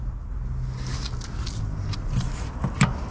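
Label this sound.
car trunk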